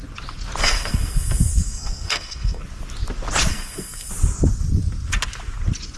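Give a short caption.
Kayak being worked through dense marsh grass: grass brushing and swishing against the hull, scattered knocks, and wind rumbling on the microphone.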